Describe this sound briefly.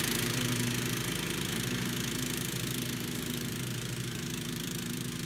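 A 1996 Giant Mow lawn mower's engine running steadily while it mows, on freshly fitted Kevlar deck belts. It fades and dulls as the mower moves away across the lawn.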